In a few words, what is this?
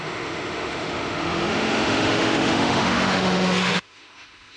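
engine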